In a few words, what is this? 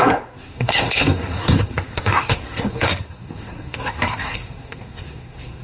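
dishes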